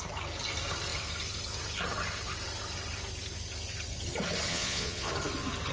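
Tap water running steadily into a container of muddy tumbled opal slurry in a stainless-steel sink, frothing as it fills and spilling over the rim. It grows louder for a moment about four and a half seconds in.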